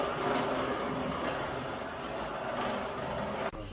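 Steady outdoor street ambience dominated by road traffic noise, cutting off abruptly near the end.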